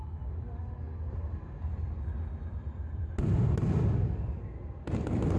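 Fireworks going off: two loud shell bursts about a second and a half apart, each a sudden bang trailing into a short crackling rumble, over a steady low background rumble.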